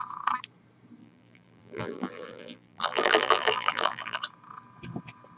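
A few short bursts of clicking and rattling, with near silence between them: small hard objects being handled at a work table.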